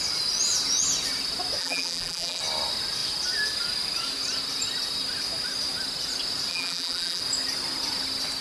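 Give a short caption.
Evening outdoor ambience: a steady, high-pitched chorus of insects drones on, with scattered bird chirps over it.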